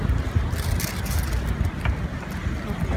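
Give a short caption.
Steady low rumble of wind and ocean surf, with a few faint clicks scattered through it.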